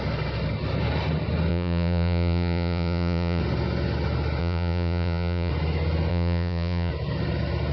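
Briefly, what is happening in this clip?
A truck engine running steadily: a low, even hum under a broad hiss, with no change in pitch.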